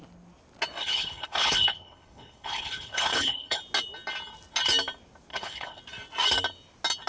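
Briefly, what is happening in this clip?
Manual post driver pounding a steel post into rocky ground.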